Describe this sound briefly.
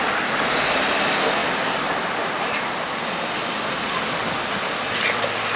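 Steady rush of street traffic with a Flexity Outlook streetcar and passing cars, and wind on the microphone.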